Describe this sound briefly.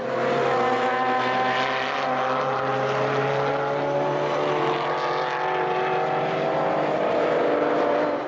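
Several racing cars' engines passing one after another at racing speed, the pitch climbing and dropping as they change gear.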